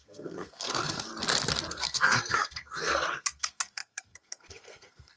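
Seven-week-old spaniel puppies play-fighting, making short vocal noises in irregular bursts, with a quick run of light clicks a little before two-thirds of the way through.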